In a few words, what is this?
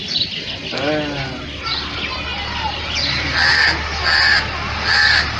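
crow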